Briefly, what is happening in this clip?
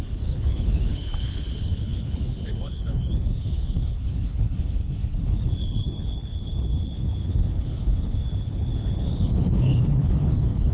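Strong wind buffeting the microphone in a heavy, gusting rumble.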